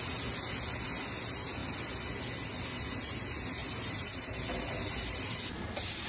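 Beef patties sizzling on a hot cast iron griddle, a steady hiss that dips briefly about five and a half seconds in.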